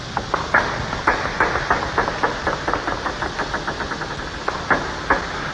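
Table tennis balls clicking in a quick irregular run, about three to five a second: bat striking the ball on serve and balls bouncing on the table and the wooden floor during backspin serve practice. The clicks stop abruptly just before the end.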